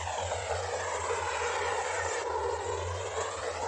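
Steady rushing noise of strong wind over open water, with no distinct events.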